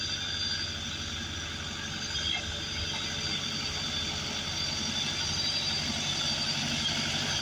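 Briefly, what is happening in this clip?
Sakai R2 three-wheel static road roller's diesel engine running as it rolls slowly past, with high steady squealing and whining from its moving parts.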